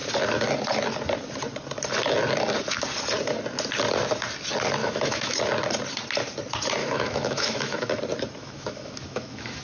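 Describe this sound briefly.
Cat pawing at a round cardboard scratcher toy with a ball track: a busy clatter of the ball rolling and knocking in its track, mixed with claws on cardboard.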